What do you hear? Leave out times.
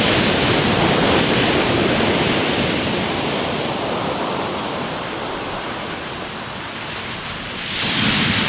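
Big ocean waves crashing on the shore.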